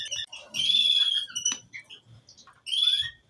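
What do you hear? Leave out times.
Caged canaries and finches chirping and calling: short, high chirps coming in quick clusters with brief pauses between them.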